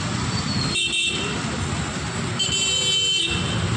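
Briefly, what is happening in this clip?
Street traffic: the engines of auto-rickshaws, scooters and cars running in a steady rumble.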